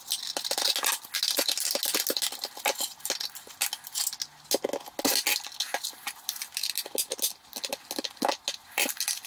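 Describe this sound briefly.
Plastic card and plastic trim tools prying at the seam of a VW Golf Mk6 auto-dimming rear-view mirror's plastic housing to unclip it: irregular plastic clicks, snaps and scraping.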